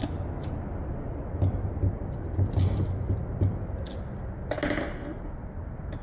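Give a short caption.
Irregular sharp clicks and knocks.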